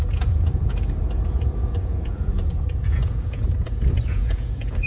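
Low, steady rumble of engine and road noise heard from inside a car cabin as the car moves slowly to park, with a single thump about four seconds in.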